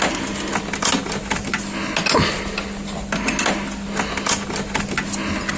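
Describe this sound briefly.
Irregular clicks and knocks from a white plastic smart plug and power cables being handled, over a faint steady hum.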